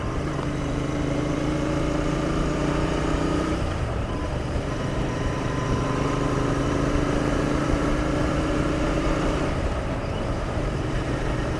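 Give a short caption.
Royal Enfield Interceptor 650's parallel-twin engine running under way, heard from the rider's position. The engine note climbs and drops several times as the bike changes speed and gear, over steady road and wind noise.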